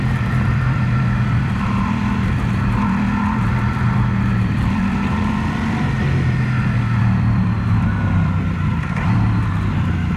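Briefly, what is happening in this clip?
Yamaha Super Ténéré's parallel-twin engine running under way on the road.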